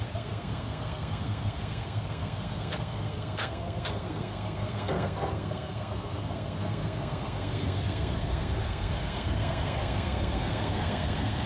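A tracked excavator's diesel engine runs steadily over breaking surf. A few sharp cracks come about two and a half to four and a half seconds in, as the bucket breaks into the boat's plywood and hardwood hull.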